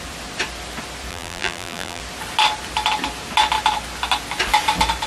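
A clock ticking quietly about once a second. From about halfway through, louder clicks and rustles from handling join the ticks.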